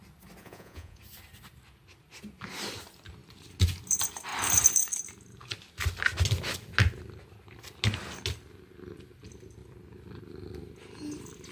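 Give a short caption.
Orange tabby cat purring steadily, with scattered rustles and knocks from movement close to the microphone.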